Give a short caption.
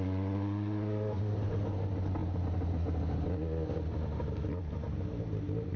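Yamaha XJ6 600 cc inline-four motorcycle engine with an aftermarket 4-into-1 exhaust, running at low speed in city traffic.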